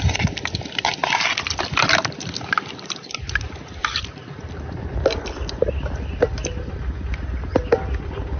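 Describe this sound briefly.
Oil sizzling in a metal wok while a metal spatula scrapes the pan, making it ring.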